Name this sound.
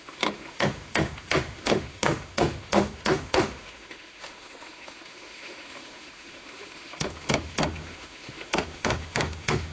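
hammer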